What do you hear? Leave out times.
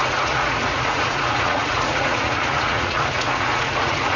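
Chicken pieces for karaage deep-frying in hot oil in an iron pan, giving a steady, dense sizzle and crackle of bubbling oil.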